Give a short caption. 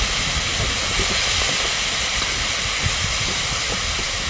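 Litchi stink bugs sizzling in a hot wok over a wood fire, a loud steady hiss, with light knocks from chopsticks stirring them.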